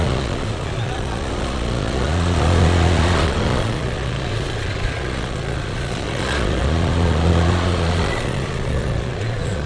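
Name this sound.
motorcycle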